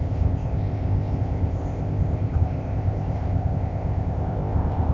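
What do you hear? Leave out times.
MTR M-Train subway car running through the tunnel, heard from inside the car: a steady, loud rumble of the train in motion.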